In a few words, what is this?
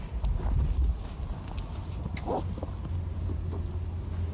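outdoor ambience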